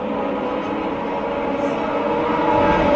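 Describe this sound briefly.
Open-wheel race car's engine at high, steady revs, growing steadily louder as the car approaches on the oval.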